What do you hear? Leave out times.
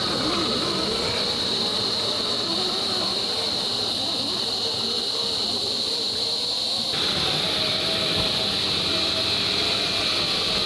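Axial SCX10 III 1/10-scale rock crawler's 35-turn brushed motor and drivetrain whining as it crawls, the pitch wavering up and down with the throttle, over a steady high-pitched hiss.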